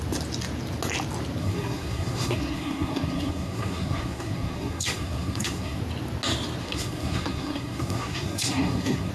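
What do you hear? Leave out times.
Close-miked eating of smoked sausage and rice: irregular wet smacks and clicks of chewing and biting over a steady low hum.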